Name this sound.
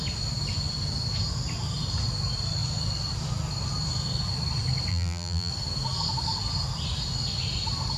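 insects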